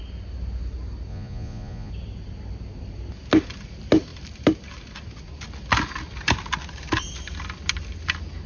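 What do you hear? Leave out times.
A hand-held stone striking rounded lumps of ore held over a clay pot, crushing them: about a dozen sharp knocks at an irregular pace, the first three the loudest.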